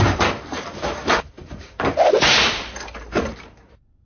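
Arrma Kraton EXB RC monster truck crashing and tumbling, a quick run of hard knocks and bangs against wood. About two seconds in there is a brief rushing hiss, then one more bang before the sound stops short near the end.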